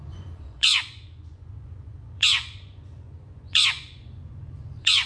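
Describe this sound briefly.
Long-tailed shrike (cendet) giving a series of about seventeen harsh, scratchy calls, each a short rasp falling in pitch.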